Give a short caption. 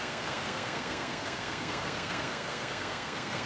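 Creek cascading over rocks below a waterfall: a steady, even rush of running water.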